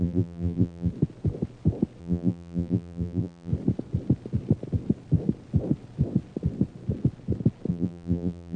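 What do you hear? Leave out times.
A dog's heart heard through a stethoscope: a fast, regular heartbeat of low thuds.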